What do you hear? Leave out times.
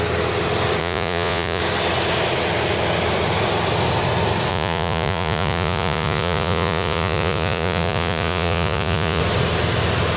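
Single-engine Piper light aircraft's piston engine and propeller droning steadily in cruise, heard inside the cabin with airflow hiss.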